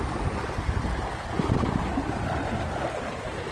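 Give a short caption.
Westerly Typhoon sailing yacht under sail: a steady rush of wind and sea water around the boat.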